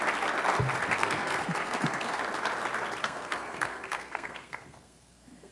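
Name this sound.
applause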